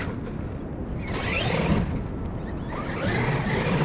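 Traxxas X-Maxx 8S RC monster truck's brushless motor whining up in pitch in repeated bursts of throttle, three surges in all, as its paddle tires spin in loose sand. A steady low rumble runs underneath.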